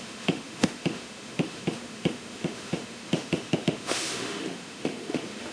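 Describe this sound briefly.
Stylus clicking and tapping on a tablet screen during handwriting.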